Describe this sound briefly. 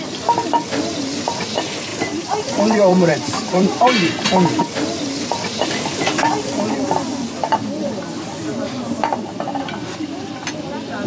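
Butter sizzling in a nonstick frying pan on a gas burner.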